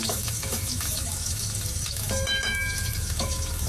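Minced garlic sizzling and crackling as it sautés in hot oil in a wok, stirred with a wooden spatula. Two sharp clinks about two and a half seconds in.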